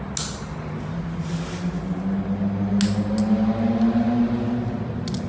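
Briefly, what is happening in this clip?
An Insta360 X3 camera being handled: a few sharp clicks and taps.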